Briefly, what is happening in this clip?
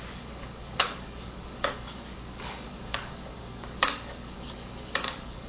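Plastic hinge-cover bezel of a Dell Inspiron 1520 laptop being pressed back into place by hand: a series of sharp, irregular plastic clicks and snaps as its tabs seat in the case, with some rubbing of plastic between them, over a steady low hum.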